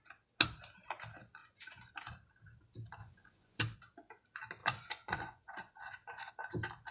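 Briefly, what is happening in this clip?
Hands handling and fitting the parts of a speaker compression driver on a wooden board: irregular light clicks and taps of plastic and metal, with several louder knocks.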